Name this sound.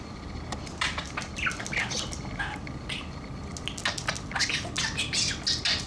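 budgie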